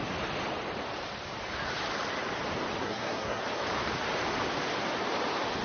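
Sea waves washing onto a sandy beach: a continuous rushing wash that swells in the middle and eases near the end.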